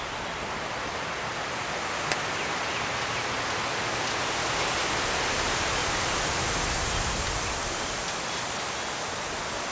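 Steady rushing of wind in the trees and on the microphone, swelling in the middle with a low rumble, then easing. A few faint clicks of small things being handled at the metal twig stove.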